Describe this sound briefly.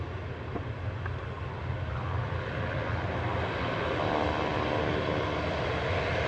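Twin PT6A turboprop engines of a Beechcraft King Air C90GTx running at low taxi power: a steady turbine whine and propeller hum with a wavering, beating tone.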